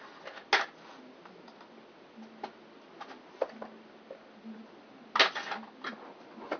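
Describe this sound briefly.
Scattered light clicks, taps and scratches of small hardware and hand tools being handled while working at an electrical panel.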